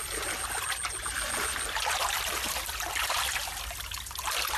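Hands sloshing and groping through shallow muddy ditch water, with small splashes about two seconds in, again a little after three seconds, and near the end.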